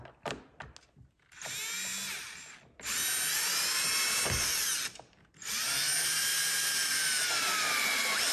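Cordless drill/driver driving a long wood screw through a sofa leg's mounting block into the couch frame, running in three spurts with short pauses, its motor whine changing pitch under load. A few light clicks of the screw being set on the bit come first.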